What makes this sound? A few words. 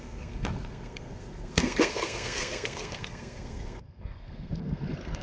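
splash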